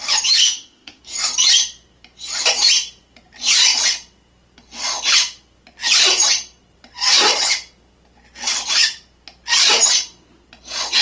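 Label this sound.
file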